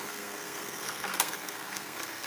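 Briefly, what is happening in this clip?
H0-scale model trams running on the layout: small electric motors whirring and wheels clicking over rail joints and points.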